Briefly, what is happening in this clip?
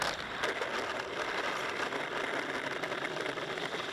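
Bixler RC model plane's electric pusher motor and propeller with wind rush, heard from the camera on board the plane in low flight.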